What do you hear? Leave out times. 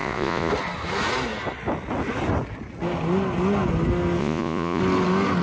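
Snowmobile engines revving, their pitch rising and falling again and again, in several short stretches that break off abruptly.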